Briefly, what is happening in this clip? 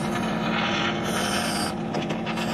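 Massey Ferguson GC sub-compact tractor's diesel engine running steadily under load as the backhoe arm pushes against the ground to shift the tractor.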